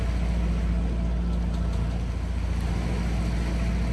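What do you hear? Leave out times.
Catamaran's engine running steadily under way.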